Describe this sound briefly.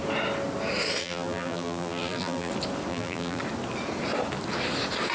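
Fork and spoon clinking and scraping on a ceramic plate while noodles are eaten and slurped.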